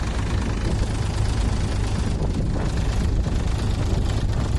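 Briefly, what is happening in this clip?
Tractor engine running steadily and driving a threshing machine as it threshes cumin: a loud, continuous mechanical drone with a deep hum and the thresher's whirring noise over it.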